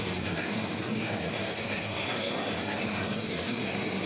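Steady outdoor background noise from a field recording, with faint voices of people talking at a distance.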